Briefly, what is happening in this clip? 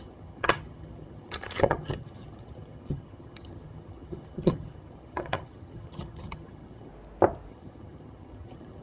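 Disassembly of an ARB air compressor's piston and cylinder.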